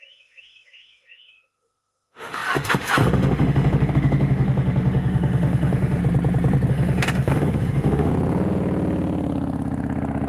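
A touring motorcycle's engine starts about two seconds in, catching after a brief crank. It then idles loud and lumpy through its dual exhaust, and revs up as the bike pulls away near the end.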